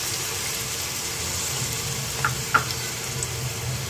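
Chopped onion sizzling in hot oil in a non-stick pan, a steady hiss, with two brief clicks a little past halfway.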